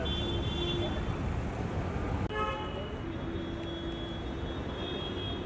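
Street traffic noise with a short car horn toot a little under two and a half seconds in, just after the sound breaks off for an instant.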